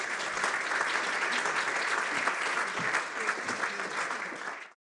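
Audience applauding after a talk, a dense steady clapping that stops abruptly near the end.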